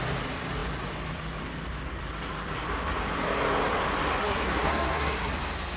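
Steady rumble and hiss of road traffic, easing off near the end.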